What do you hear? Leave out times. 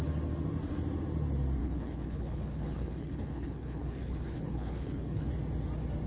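Steady low rumble of a moving city bus heard from inside the passenger cabin.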